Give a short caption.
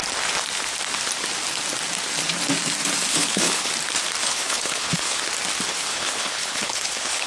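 Rain falling on a tent's fabric, heard from inside.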